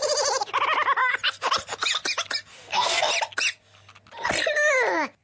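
High-pitched voice laughing and giggling in quick bursts, ending about four and a half seconds in with a long falling squeal.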